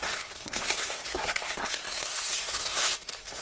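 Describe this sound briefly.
Clear plastic packets of diamond painting drills crinkling and rustling as a strip of them is gathered up and lifted, with many small clicks.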